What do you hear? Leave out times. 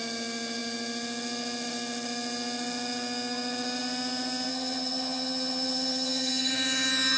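Align T-REX 600 Nitro Super Pro RC helicopter's glow engine and rotor spooling up.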